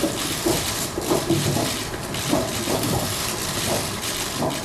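Indistinct noise of a busy hall: people moving about and faint talking in the background, with no single clear sound.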